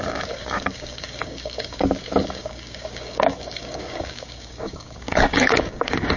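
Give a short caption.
Water sloshing and bubbling around an underwater camera, with scattered clicks and knocks.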